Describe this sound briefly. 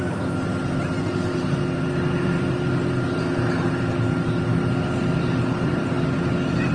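An engine running steadily at a constant speed.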